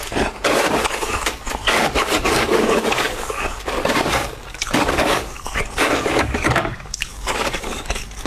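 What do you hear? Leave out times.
Flaky freezer frost being bitten and chewed close to the microphone: a dense run of crisp crunching.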